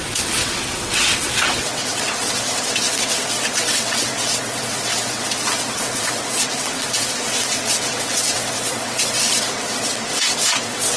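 Denim fabric rubbing and rustling in the hands as a sewn belt tube is pushed through itself to turn it right side out: faint, scattered handling sounds, with two sharper clicks close together near the end.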